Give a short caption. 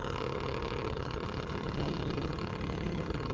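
Yamaha F1ZR single-cylinder two-stroke motorcycle engine running at steady cruising speed, with wind rushing over the microphone.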